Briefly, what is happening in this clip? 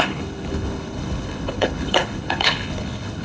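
AA batteries clicking and snapping into the plastic battery compartment of a HACH 2100Q turbidimeter.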